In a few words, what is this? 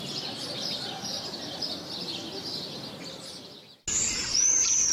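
birds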